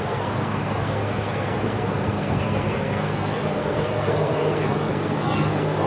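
Diesel locomotive of an approaching BNSF freight train, its engine a steady low drone that slowly grows louder. A bird's short, high chirps repeat over it about every half second to second.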